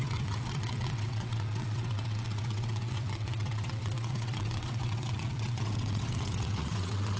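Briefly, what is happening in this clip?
Lifted mud-bog truck's engine running at steady revs.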